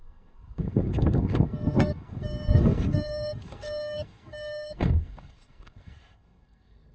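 Bumping and rustling of someone getting into the driver's seat of a CUPRA Formentor. The car's warning chime beeps about twice a second, six or so times, then stops just before the driver's door shuts with a single heavy thud about five seconds in.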